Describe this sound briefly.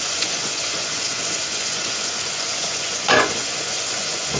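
Chopped food sizzling as it fries in an aluminium pot, in a steady hiss.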